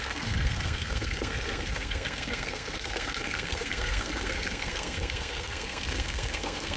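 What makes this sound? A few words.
pouring water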